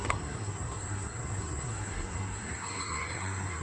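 Steady low hum of a honeybee colony over the open frames of a Langstroth hive. A faint high tone joins in about halfway through.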